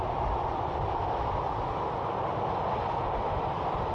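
Steady highway traffic noise: the tyres and engines of passing vehicles, among them a semi-truck pulling a tanker trailer, an even rushing sound over a low rumble.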